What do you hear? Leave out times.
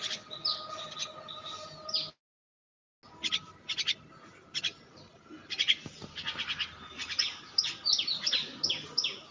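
Common myna calling.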